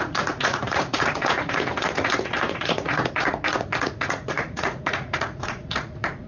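Congregation clapping in applause. It starts just after the beginning, thick and fast, then thins to a few separate claps and stops about a second before the end.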